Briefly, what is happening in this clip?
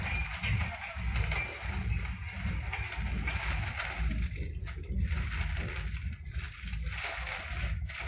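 Running noise of a moving train heard inside the passenger coach.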